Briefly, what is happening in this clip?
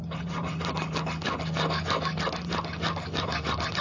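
Saw file rasping back and forth across a 3 mm brass rod in quick short strokes.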